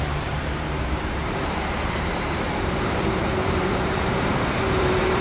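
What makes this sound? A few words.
machinery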